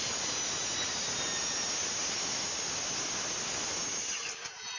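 Ryobi 10-inch miter saw cutting through 1/4-inch-thick aluminum angle: a loud, steady, high-pitched cutting noise. Near the end the cut finishes and the blade runs free with a ringing whine that fades as it winds down.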